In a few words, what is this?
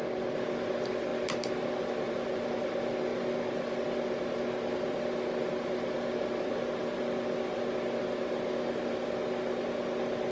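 background hum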